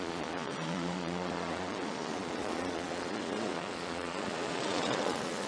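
Boeing 737-800's CFM56-7B jet engines on landing approach: a steady, rushing roar with a faint low hum in it.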